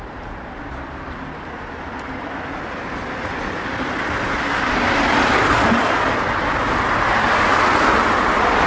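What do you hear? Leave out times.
Road traffic.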